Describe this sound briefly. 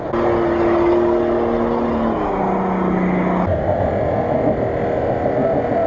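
Steady motor noise with pitched lines that rise and fall, changing abruptly several times as the shots change.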